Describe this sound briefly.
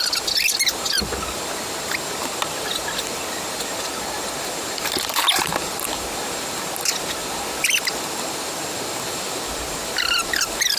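A voice played in fast-forward: squeaky, chipmunk-like chatter in short bursts with gaps of steady hiss between.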